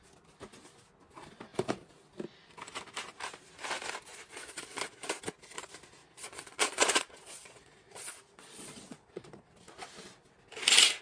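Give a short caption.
Paper and cardboard being handled and torn while a board game is unpacked: irregular rustling and crinkling with a few louder rips.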